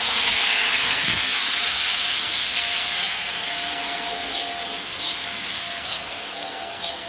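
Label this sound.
chirping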